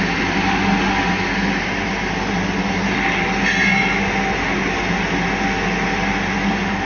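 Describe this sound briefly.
The electric gear motor and paddle agitator of a 2000 L stainless mixing tank run steadily, stirring liquid with a loud, even hum.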